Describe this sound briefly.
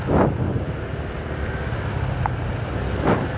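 Motorcycle engine running steadily while riding, with road and wind noise.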